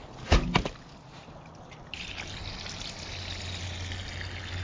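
Water trickling out of a leak in the bottom of a hydro-tested air compressor tank, a steady hiss-like flow that strengthens about two seconds in; the tank bottom is rusted through around the drain plug. A sharp knock about half a second in.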